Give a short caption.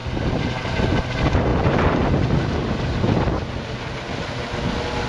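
Eurocopter EC135 twin-turboshaft helicopter in flight overhead: a steady rotor and engine rush with a thin turbine whine.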